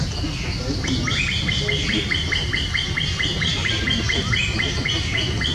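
A bird calling in a quick, even series of short high chirps, about four a second, starting about half a second in and lasting several seconds, over a low steady background rumble.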